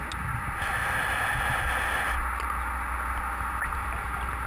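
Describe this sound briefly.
Scuba diver breathing through a regulator.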